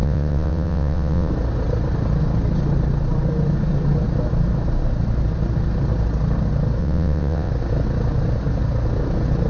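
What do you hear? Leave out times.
Twin-engine piston airplane's engines and propellers running at low taxi power, a steady, even engine noise heard from inside the cabin.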